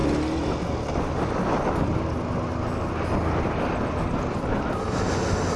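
Motorcycle engine running at a steady pace while riding, with road noise.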